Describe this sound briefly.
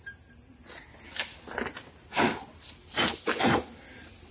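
HART cordless drill running at a steady speed with a 6 mm bit, reaming the hexagon-shaped hole of a screen-door hinge clamped in a vise out to a round one.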